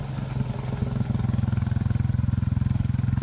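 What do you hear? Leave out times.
Honda 300 ATV engine running under load as the quad wades through a deep mud hole.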